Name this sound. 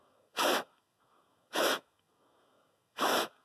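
breath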